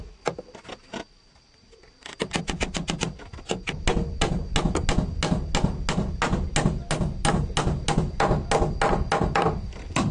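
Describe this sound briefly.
Hammer driving nails through metal angle brackets into a wooden railing and posts.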